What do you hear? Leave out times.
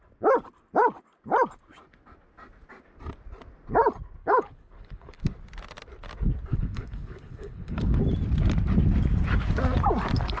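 German Shepherd dog barking close by.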